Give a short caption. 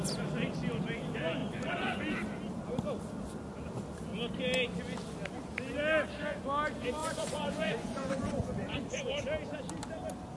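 Players on a football pitch shouting and calling to each other at a distance, short shouts scattered throughout over a steady low rumble.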